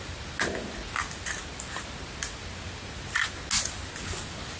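Small craft scissors snipping sheer ribbon: a few scattered, quiet clicks, the two loudest coming close together past the middle.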